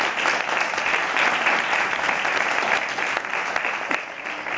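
Audience applauding: dense, steady hand-clapping that eases off a little near the end.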